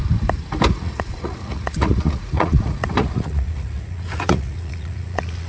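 Metal crank handle winding a caravan's corner steady, giving a run of sharp metallic clicks and clunks for about three and a half seconds, then two more spaced out, over a steady low hum.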